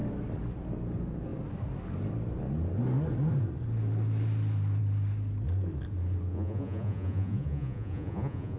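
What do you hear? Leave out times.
Motorboat engine running underway, with wind and water rush on the microphone.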